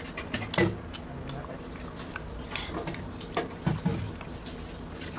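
Close-up eating sounds of mutton curry and rice eaten by hand: wet chewing and lip smacks, fingers squeezing curry-soaked rice and meat, with a sharp smack about half a second in and more near the end as a handful goes into the mouth.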